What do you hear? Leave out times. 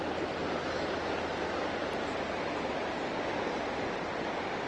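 Steady rush of river water flowing, an even noise without breaks.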